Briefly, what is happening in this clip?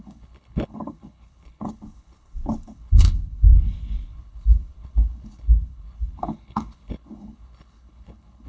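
Scissors snipping off the tops of thin model fence posts one after another: a string of short, irregular snips and clicks, many with a dull knock against the wooden board underneath.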